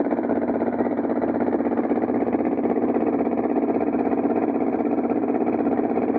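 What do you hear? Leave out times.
Boat engine running steadily with a constant drone.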